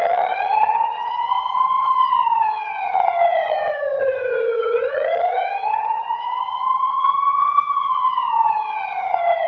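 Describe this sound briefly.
Emergency siren wailing in slow cycles.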